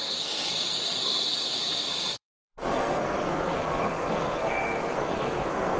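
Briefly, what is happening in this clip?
Rainforest insect chorus: a steady high-pitched drone.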